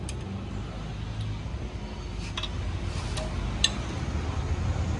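Steady low hum with a few faint, light clicks and taps scattered through it.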